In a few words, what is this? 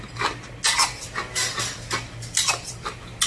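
lip smacking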